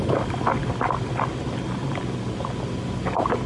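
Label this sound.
mud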